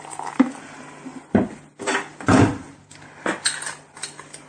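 Kitchen handling: a few separate knocks and clinks of a metal spoon and dishes as coarse salt is scooped from a small bowl; the loudest knock comes about two seconds in.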